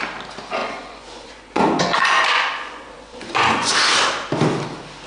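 Packaging being handled: a clear plastic bag around a part rustles against the cardboard box, in two bursts of about a second each, with a sharper knock near the end.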